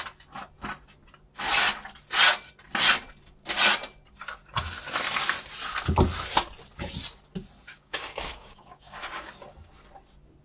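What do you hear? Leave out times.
Freshly sharpened kitchen knife slicing through sheets of paper in many short strokes, each a quick hiss, with paper rustling between them: a paper-cutting test of the new edge.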